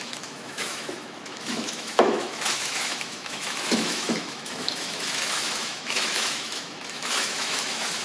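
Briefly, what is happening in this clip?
Plastic wrapping crinkling and rustling as a folded camera tripod is pulled out of its carry bag and unwrapped. Several short knocks come as the tripod is handled and set against the table.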